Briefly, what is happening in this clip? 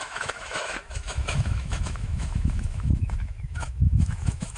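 A hooked rohu splashing at the surface of a weed-choked channel.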